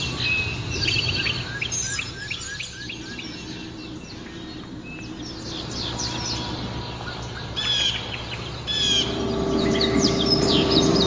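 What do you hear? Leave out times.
Many songbirds singing at once: overlapping chirps, trills and whistles, growing louder, over a low steady hum.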